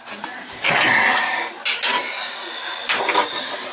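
Metal hand tools clinking and scraping against the stem and handle parts of a three-handle tub/shower faucet: a scrape about a second in that fades away, then a few sharp clinks.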